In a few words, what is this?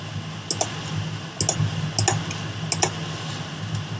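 computer mouse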